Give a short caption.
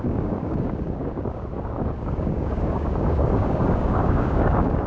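Safari vehicle driving, a steady rumble of engine and road noise with wind buffeting the microphone.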